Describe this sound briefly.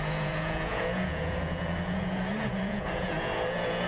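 Porsche 911 GT3 R's naturally aspirated flat-six race engine heard from inside the cockpit, running hard under load through the gears. Its pitch rises and falls with several gear changes and lifts.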